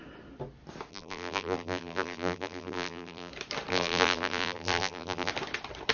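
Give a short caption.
Cardboard box and packaging being handled and shifted.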